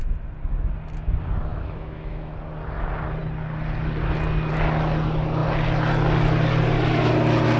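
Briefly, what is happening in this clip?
Rolls-Royce Merlin V12 engines of a Hawker Hurricane and a Supermarine Spitfire at full takeoff power, growing louder as the pair climbs past.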